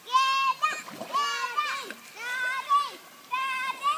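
A child's high voice calling out in drawn-out shouts, four times, about a second apart.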